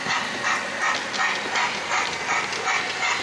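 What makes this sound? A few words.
model steam locomotive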